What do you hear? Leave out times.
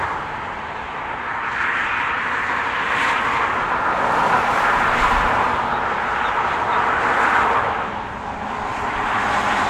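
Cars passing one after another on a divided interstate highway below, each a rushing swell of tyre and road noise that rises and fades. There are several passes in a row, with brief lulls between them.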